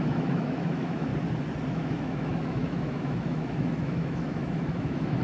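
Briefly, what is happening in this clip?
Steady low rumble of distant city traffic, even and unbroken.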